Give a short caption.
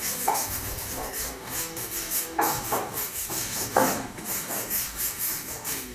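Rapid back-and-forth rubbing strokes of a hand tool against the wooden rim of an old lamp table as the finish is worked off by hand, with a few light knocks of wood in between.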